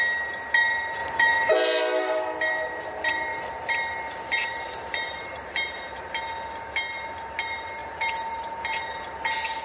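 Railroad grade-crossing bell ringing steadily, a little under two strikes a second, with the approaching train's horn sounding one long blast for the crossing from about one and a half seconds in to about three and a half seconds in.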